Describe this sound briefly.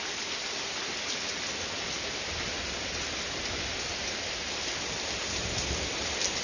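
Heavy rain falling steadily in a downpour, with low rolling thunder rumbling under it through most of the stretch.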